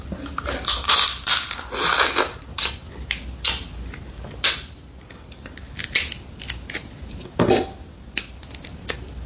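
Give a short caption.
Boiled snow crab leg shells cracked and pulled apart by hand: scattered sharp snaps with a few longer spells of crunching and rustling.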